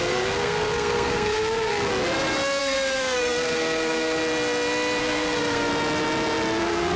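Vortex quadcopter's motors and propellers whining, heard up close from the onboard camera, several tones sliding up and down as the throttle changes, with the pitches swooping and crossing about one and a half to two and a half seconds in.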